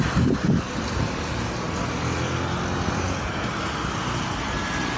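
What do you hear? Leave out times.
Road traffic going by on a busy road: a steady hum of passing vehicles.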